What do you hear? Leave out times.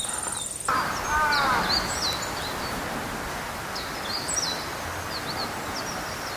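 Small birds chirping in short, high, repeated calls over a steady outdoor hiss.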